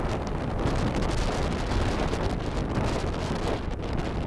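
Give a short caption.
Wind buffeting the microphone of a rider on a moving motorbike taxi, over the motorbike's engine and the road noise of surrounding traffic.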